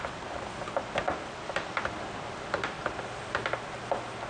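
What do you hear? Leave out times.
Irregular small clicks and taps of a screw being driven into the plastic housing of an Echo PB-200 leaf blower with a screwdriver.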